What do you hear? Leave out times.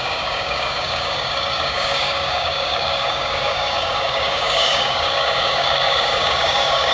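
Sound-decoder diesel engine sound from O scale Atlas GP7 model locomotives: an EMD diesel prime mover running steadily through the locomotives' speakers.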